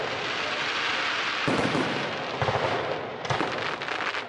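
Aerial firework shells bursting with dense crackling. There is a sharp bang right at the start, a fresh burst under two seconds in, and a flurry of rapid crackles about three and a half seconds in.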